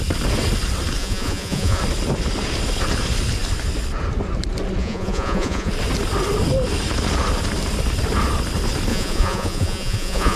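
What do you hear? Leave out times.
Commencal Meta HT hardtail mountain bike riding down a dirt trail: a steady rush and rumble of wind on the camera's microphone, mixed with the bike's mechanical rattling over the rough ground.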